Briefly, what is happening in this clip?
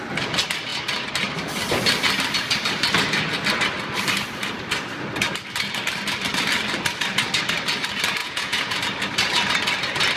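Steel-bar processing line machinery running with a steady mechanical clatter.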